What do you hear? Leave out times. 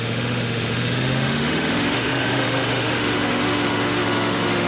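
Mud-bogging truck's engine running low and steady.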